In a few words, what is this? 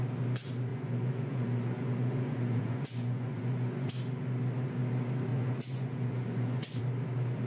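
paint sprayer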